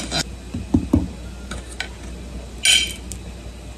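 A few light clicks and knocks of kitchenware being handled: two dull knocks about a second in, a faint tick at about two seconds, and one sharp click near the end.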